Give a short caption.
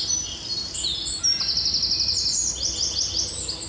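Rainforest ambience of birds chirping and trilling in quick high runs over a steady rush of running water.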